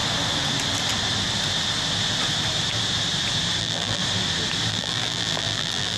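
Steady high-pitched insect drone, with a few faint scattered clicks.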